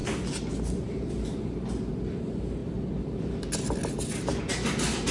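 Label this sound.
room tone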